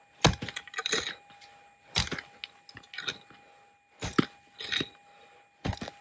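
A prospecting pick chopping into hard clay and gravel, about six crunching strikes at uneven intervals, with a faint steady tone underneath.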